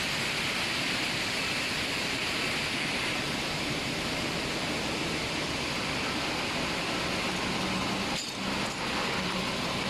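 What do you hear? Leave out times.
Steady, loud machinery din of an industrial processing plant: a continuous hiss-like noise with a faint low hum underneath.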